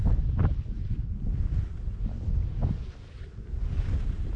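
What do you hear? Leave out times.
Skis running fast through deep powder snow on a downhill run, a steady rushing hiss in repeated surges, with wind buffeting the microphone.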